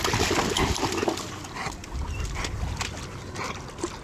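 A dog whining, loudest in the first second or so, then quieter.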